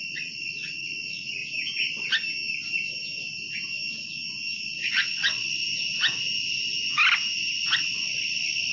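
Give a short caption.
Red-whiskered bulbul giving short, sharp downslurred call notes, about twenty spaced irregularly.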